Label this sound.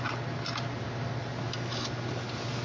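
cable connector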